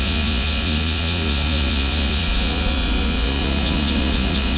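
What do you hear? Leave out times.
Permanent-makeup tattoo pen running steadily against the lip, a low electric hum whose pitch and strength shift a few times.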